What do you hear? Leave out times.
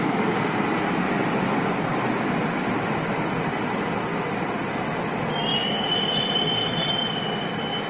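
AnsaldoBreda light rail train arriving at an underground platform, its rumble building as it comes in, with a whine that falls in pitch as it brakes.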